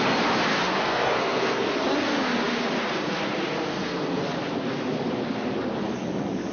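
Jet engines of a Boeing 747 airliner at take-off thrust, a loud, steady noise that slowly fades as the plane climbs away.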